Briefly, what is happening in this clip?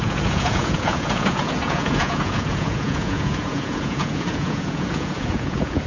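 Diesel engine of a Case compact track loader running steadily.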